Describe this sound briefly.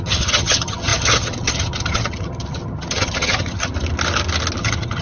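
Plastic rice-cake bag crinkling and rustling as it is handled, with scattered light clicks and a few sharper knocks. A low steady hum runs underneath.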